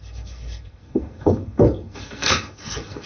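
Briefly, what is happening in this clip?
A hand working a charcoal drawing on paper: faint rubbing and scratching strokes.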